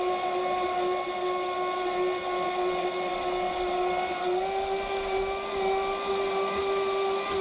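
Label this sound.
RC boat motor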